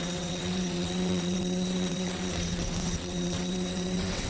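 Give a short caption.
Quadcopter's electric motors and propellers droning steadily, heard from on board, with the pitch shifting up and down a little as the throttle changes and a thin high whine over it. This is the maiden flight of new motors and ESCs.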